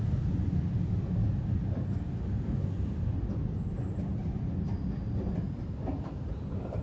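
Escalator running with a steady low mechanical rumble. A few faint clicks and a thin high squeak come in over the second half.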